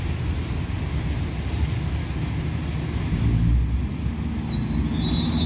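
Diesel railcar train arriving slowly, its engine and running gear giving a steady low rumble that grows a little louder as it comes closer. Faint thin high squeals come in near the end.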